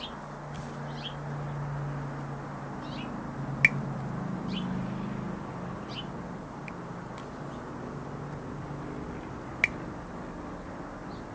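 Small birds chirping briefly now and then over a low, steady hum. Two sharp clicks, about three and a half and nine and a half seconds in, come from the Klein K12065CR wire strippers cutting 20-gauge stranded wire.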